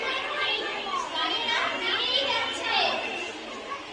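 Schoolgirls' voices, several talking and calling out at once, with no single clear speaker.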